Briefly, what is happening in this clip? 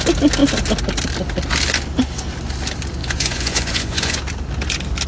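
Paper bags and food wrappers rustling and crinkling as takeout food is handled, a scatter of light clicks and crackles, over a steady low hum inside a car.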